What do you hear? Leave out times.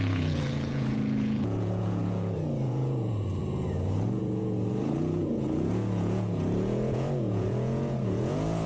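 Unlimited-class Formula Offroad buggy's engine revving hard.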